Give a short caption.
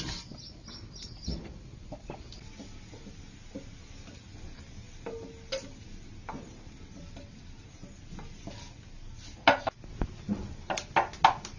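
Scattered sharp clinks and taps of metal utensils on aluminium idli plates.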